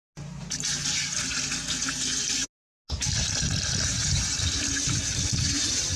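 A stream of water pouring and splashing into a large jar already part-filled with water. The sound cuts out briefly at the start and again about two and a half seconds in, and is louder after the second break.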